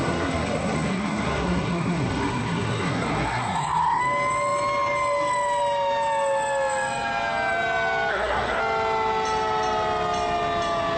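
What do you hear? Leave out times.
Fire trucks rolling past with a heavy engine rumble.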